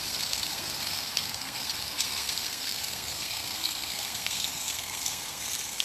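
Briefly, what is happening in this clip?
Park fountain's water jet splashing steadily into its basin.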